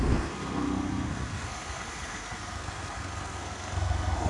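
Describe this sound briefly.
Motorcycle engine running under way, with wind and road rush on the microphone.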